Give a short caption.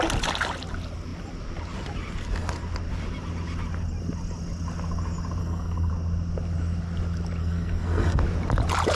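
A hooked smallmouth bass splashing at the surface as it is played in on the line.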